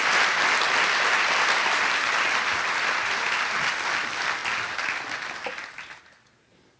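Congregation applauding, the clapping thinning out and dying away about five and a half seconds in.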